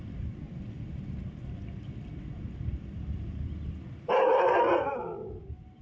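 A Rajapalayam, the white Indian sighthound, gives one loud bark about four seconds in, trailing off over about a second.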